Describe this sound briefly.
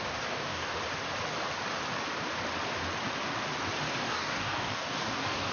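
Mountain stream rushing over stones in a steady, even wash of water noise.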